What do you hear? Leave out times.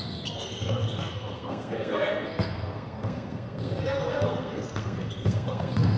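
A basketball bouncing on a hardwood gym floor, with sneakers squeaking in short high chirps and players' indistinct calls ringing in the large hall.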